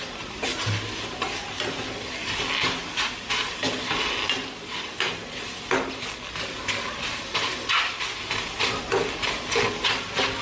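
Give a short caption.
Tomatoes and greens sizzling in a hot steel kadai, stirred with a steel spoon that clicks and scrapes against the pan many times.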